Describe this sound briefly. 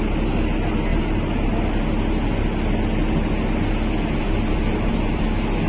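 A steady low machine hum under an even hiss.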